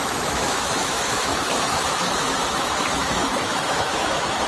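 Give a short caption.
Small mountain stream running over mossy rocks and a little cascade into a pool, a steady rushing hiss.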